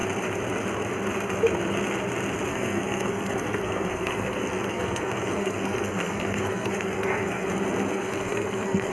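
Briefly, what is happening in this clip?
Gas stove burner on a low flame under chicken roasting on a wire grill rack: a steady hum and hiss, with a few faint clicks.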